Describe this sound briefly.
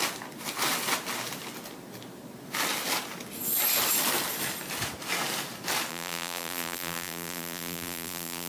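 Newspaper crinkling and rustling in irregular bursts as a small dog bites, pulls and shakes it.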